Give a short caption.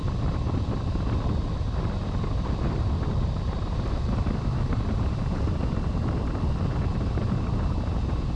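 Steady wind rushing over the microphone of a hang glider's wing-mounted camera in flight, with a faint steady high tone running underneath.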